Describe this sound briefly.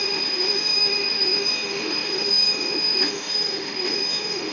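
Automatic candle printing machine running: a steady mechanical hum of its chain conveyor and drive, with a constant high-pitched whine and a hiss that pulses in a regular rhythm.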